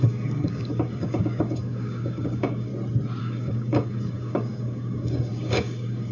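Light scattered metal clicks and rubbing as a slide hammer's hub-puller flange adapter is turned by hand on its threaded shaft, spinning freely with the lock nut backed off, over a low steady hum.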